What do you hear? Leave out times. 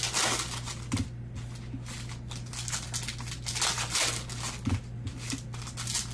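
Foil trading-card packs being torn open and crinkled by hand.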